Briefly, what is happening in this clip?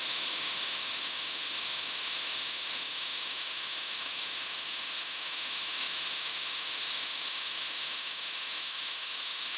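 Thin-sliced pork starting to sizzle in a dry nonstick pan with no oil.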